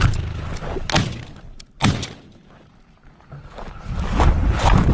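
Footsteps and dry brush crackling as boots push through desert scrub, with two sharp cracks about a second apart roughly a second in. A short lull follows, then the walking and brush noise pick up again and grow louder.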